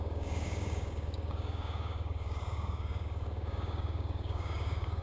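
Motorcycle engine idling steadily, an even low pulsing hum.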